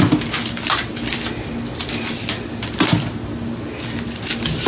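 Packaged craft supplies being handled and set down while someone searches through them. There are a few light clicks and knocks, about a second or two apart, with faint rustling between them.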